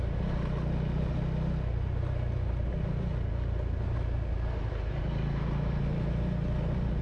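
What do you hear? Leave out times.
KTM 390 Adventure's single-cylinder engine running on the move.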